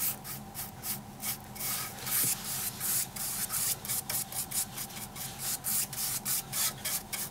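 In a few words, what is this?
rubbing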